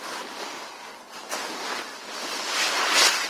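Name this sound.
fabric rustling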